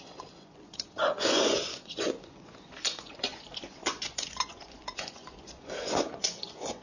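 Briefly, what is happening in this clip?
Close-miked eating: chopsticks clicking and tapping against a plate of fish.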